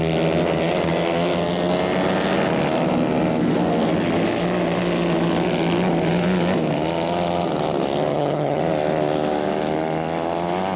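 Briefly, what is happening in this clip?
Several 150 cc dirt-track kart engines racing together, their pitches overlapping and rising and falling continually as the karts accelerate and lift off through the corners.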